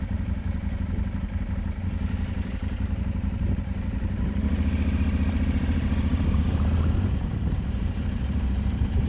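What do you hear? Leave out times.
Off-road motorcycle engine idling steadily while the bike stands still.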